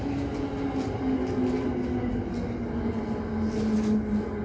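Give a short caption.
Electric train slowing for a station, heard from inside the car: a motor whine falls steadily in pitch over the rumble of wheels on rail, the whole sound easing off as the train decelerates.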